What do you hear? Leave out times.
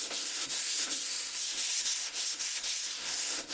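Pole sander with 120-grit sandpaper rubbing over dried drywall joint compound in repeated back-and-forth strokes, a steady hiss.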